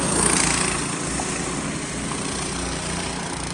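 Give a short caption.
Small single-cylinder four-stroke Predator kart engines running as karts lap the track.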